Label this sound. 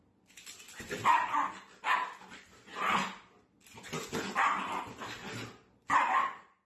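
dog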